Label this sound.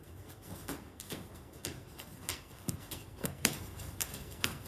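cat toy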